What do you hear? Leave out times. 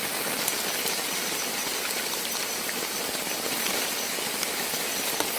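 Heavy rain falling steadily, with the fine ticks of many individual drops hitting the shelter.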